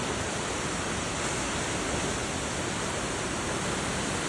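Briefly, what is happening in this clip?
Heavy storm surf breaking and washing in, a steady loud rush of white water, with a few brief surges now and then and some wind on the microphone.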